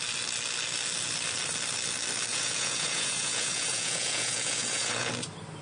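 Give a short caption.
Stick-welding arc crackling and hissing steadily as a bead is laid on steel.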